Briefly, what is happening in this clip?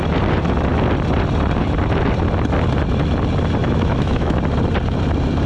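Harley-Davidson motorcycle's V-twin engine running steadily while riding, with wind rushing over the microphone.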